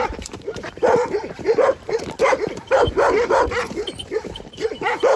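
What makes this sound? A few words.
dog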